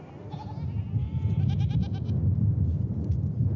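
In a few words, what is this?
goat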